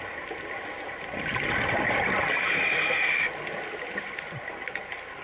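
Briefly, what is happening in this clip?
Scuba diver breathing through a regulator underwater.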